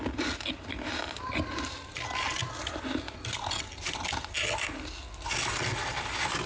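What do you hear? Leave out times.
A spoon scraping and scooping built-up frost inside a freezer: a run of uneven, gritty scraping strokes that come in louder spells.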